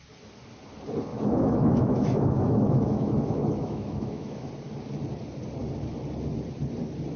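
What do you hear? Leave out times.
Thunder from a storm passing close by: a faint low rumble.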